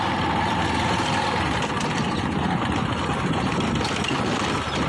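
Motorcycle engine running steadily while riding over a rough dirt track, with uneven low rumbling that grows louder near the end.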